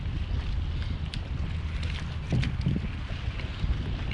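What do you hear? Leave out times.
Wind rumbling on the microphone, with scattered knocks and thumps of a large fish and a fish grip being handled on a plastic floating dock.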